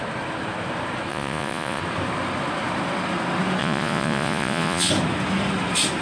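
Diesel engine of a fully loaded Hino 500 dump truck running steadily as it crawls along, its note getting stronger from about halfway through. Two short hisses come near the end.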